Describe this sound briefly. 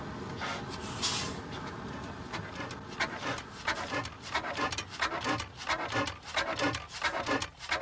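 The 1895 Hornsby-Akroyd single-cylinder paraffin hot-bulb oil engine being started and turning over. First come separate hissing puffs.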